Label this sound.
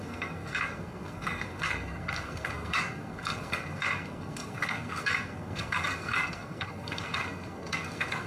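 spatula and bowl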